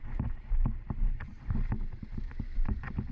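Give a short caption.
Trail motorcycle riding over rough ground.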